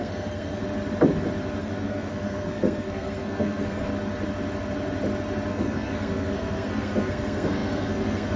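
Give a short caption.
Sandblasting cabinet.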